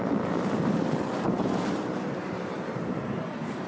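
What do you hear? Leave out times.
City bus running along the road, heard from inside the cabin: engine drone with road and rattle noise.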